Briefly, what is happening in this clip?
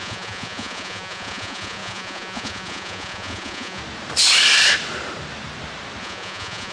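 A powerlifter's forceful bracing breaths during a heavy barbell back squat set.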